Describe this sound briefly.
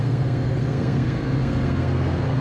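Diesel locomotive engine running steadily with a low, even hum.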